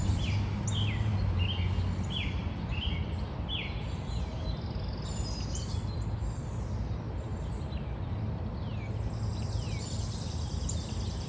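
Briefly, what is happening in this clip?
Outdoor ambience: small birds chirping and calling in short, high notes throughout, over a steady low rumble.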